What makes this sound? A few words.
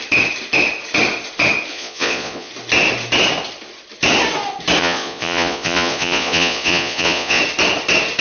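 toy hammer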